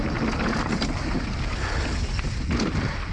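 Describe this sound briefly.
Wind buffeting the microphone over the steady rumble and rattle of a downhill mountain bike running over rough ground, with many short clicks and knocks.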